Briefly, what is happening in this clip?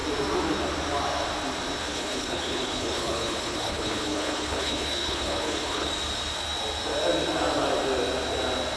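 Eachine E129 micro RC helicopter hovering, its electric motor and spinning rotors giving a steady high whine that dips slightly now and then as it manoeuvres.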